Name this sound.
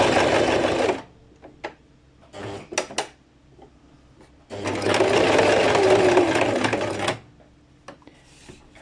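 sewing machine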